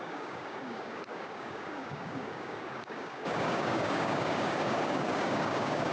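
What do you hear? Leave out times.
Rushing water of a mountain stream pouring over rocks, a steady even rush.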